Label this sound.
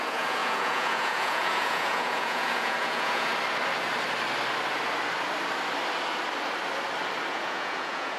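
traffic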